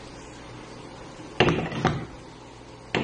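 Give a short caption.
Wooden spatula knocking and scraping against a nonstick frying pan as stir-fried noodles are tossed, in short irregular clusters of taps.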